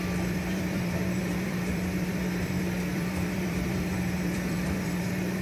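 Offshore oil-and-gas platform machinery running: a steady drone with a constant low hum.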